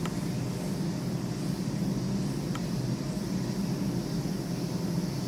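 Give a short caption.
Steady background hum with a faint high hiss and a few faint scattered ticks, with no distinct event.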